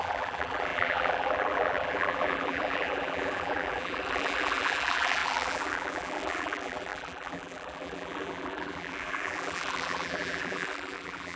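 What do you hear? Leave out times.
Ryanair Boeing 737-800's twin CFM56-7B turbofan engines at takeoff thrust.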